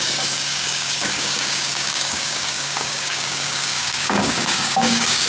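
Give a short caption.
Sliced red onions sizzling in oil in a nonstick pan, stirred with a wooden spoon that knocks and scrapes against the pan.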